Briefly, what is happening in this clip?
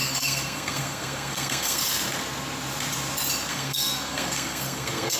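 Plates and serving utensils clinking against dishes and food containers as food is dished out: several scattered, ringing clinks over a steady low hum.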